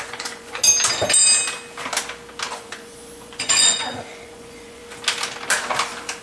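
A metal spoon clinking against a blender jar, with ringing taps about half a second in and again about three and a half seconds in. Near the end comes the crinkle of a plastic powder pouch being handled. A faint steady hum runs underneath.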